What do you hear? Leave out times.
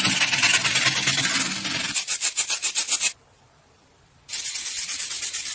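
Hand sanding.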